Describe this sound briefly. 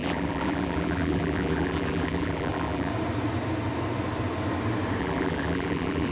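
A steady mechanical drone with several constant hum tones, with a few light clinks of kitchenware scattered through it.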